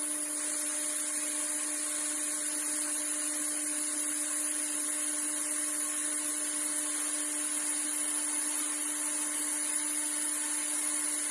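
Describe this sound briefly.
Spindle of a 5-axis CNC router running with a steady, unchanging whine and a hiss above it, as the cutter works a block held in a chuck.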